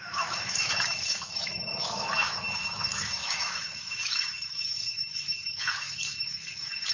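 Dry fallen leaves rustling and crackling irregularly as a macaque moves and forages over the leaf litter, over a steady high-pitched ringing drone in the background.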